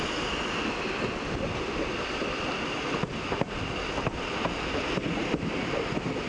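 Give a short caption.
East Midlands Trains HST with VP185-engined Class 43 power cars under way, heard from an open coach window: a steady rush of wind and running noise with a high whine, and sharp clicks of the wheels over rail joints.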